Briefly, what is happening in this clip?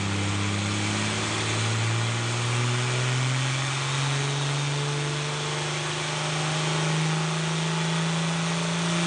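Turbocharged BMW M20 straight-six in an E30 race car running under tuning on a dyno.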